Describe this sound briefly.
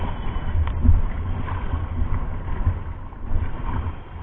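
Paddle strokes splashing in river water beside an inflatable raft, under an uneven low rumble of wind buffeting the microphone.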